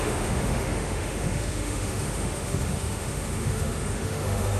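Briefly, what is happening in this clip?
A 2017 Honda City's 1.5-litre four-cylinder petrol engine idling, heard close up in the open engine bay, running smoothly and steadily.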